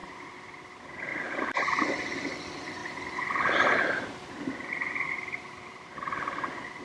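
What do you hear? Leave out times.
Frogs calling.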